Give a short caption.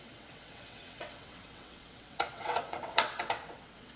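Falafel balls frying in the hot oil of an electric deep fryer.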